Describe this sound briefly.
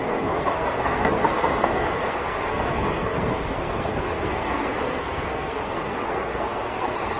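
An Indian Railways express train's passenger coaches running past at speed, a steady clatter of wheels over the rail joints, with a faint high whine.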